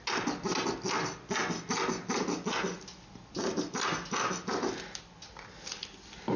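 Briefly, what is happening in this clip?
Plastic squeeze bottle of acrylic paint being squeezed out over a canvas.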